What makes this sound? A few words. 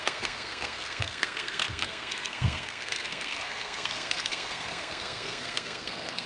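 model train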